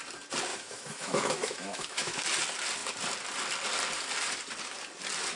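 Crumpled newspaper packing rustling and crackling as it is pulled out of a cardboard shipping box by hand, in irregular crunchy handfuls.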